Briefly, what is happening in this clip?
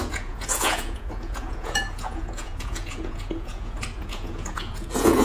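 Two people eating noodles and soup: short slurps and chewing.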